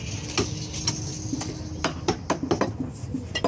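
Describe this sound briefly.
Butcher's cleaver chopping goat meat on a wooden stump block.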